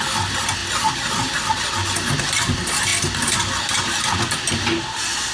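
Wire whisk rattling and clicking rapidly against a metal saucepan as matcha syrup is whisked over the heat. The clicking stops about five seconds in.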